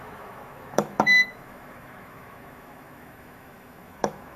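Control knob of a Xiaomi Smart Air Fryer Pro 4L pressed twice, about a second in and again near the end. Each press gives a pair of sharp clicks and then a short high beep from the fryer confirming the menu selection.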